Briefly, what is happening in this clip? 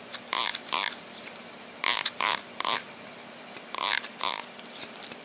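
Blue plastic comb with a fingertip drawn across its teeth, giving short sharp rasps in quick runs of two or three.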